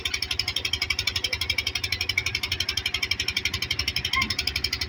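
Irrigation pump engine running steadily with a fast, even putter of about a dozen beats a second, and water gushing from its outlet pipe into a concrete basin.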